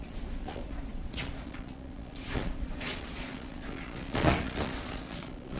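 A person shuffling and handling things, a few soft knocks and rustles with the loudest about four seconds in, over a steady low hum.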